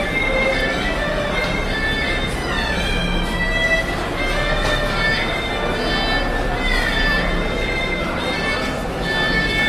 Les Halles, Paris, France - Chatelet - Les Halles RER station, Waiting RER A
France, Paris, Chatelet - Les Halles, RER station, RER A, train, binaural